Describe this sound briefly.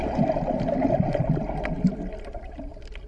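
Muffled underwater water noise from an action camera held below the surface.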